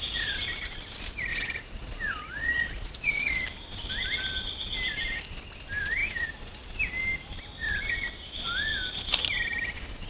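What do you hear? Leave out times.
Forest ambience.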